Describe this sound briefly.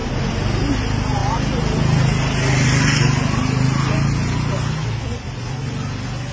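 A vehicle passing on the street.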